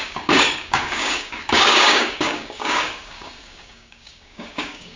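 Small hand trowel scooping and scraping chunky cutting media in a plastic pot: several rough scraping, rustling strokes, the loudest and longest about two seconds in, then quieter handling.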